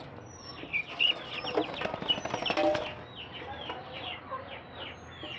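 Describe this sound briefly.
Young guinea fowl keets, a chick and a turkey poult peeping nonstop, a quick overlapping run of short falling peeps.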